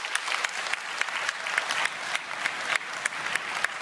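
Audience applauding, with one person's claps close by standing out as sharp, regular smacks above the rest.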